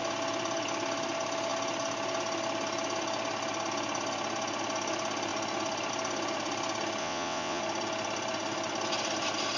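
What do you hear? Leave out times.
Home-movie film projector running.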